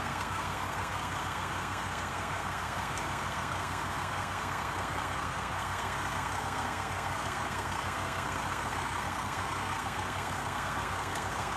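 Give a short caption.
Heavy diesel truck engine idling steadily, with an even low hum and a fast, regular pulse.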